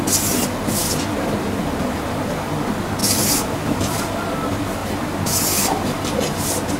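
Marker pen drawn along a ruler on pattern paper: several short, faint, scratchy strokes.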